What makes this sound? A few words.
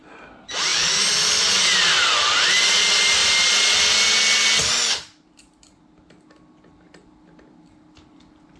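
cordless drill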